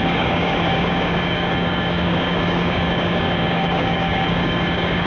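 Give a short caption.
R/C Super Cub model airplane's motor and propeller, heard from a camera mounted on the plane, running steadily in flight. A low hum carries a steady whine above it.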